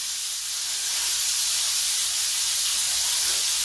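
Hamburger patties sizzling in a frying pan on the stove, a steady, even hiss.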